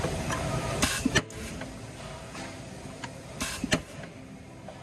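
Factory press machinery running, with a short hiss that ends in a sharp clunk about a second in; after that the noise drops to a quieter hum. A second short hiss comes near the middle.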